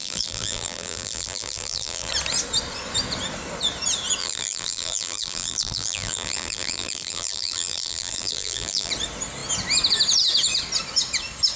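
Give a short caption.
Many birds chirping together.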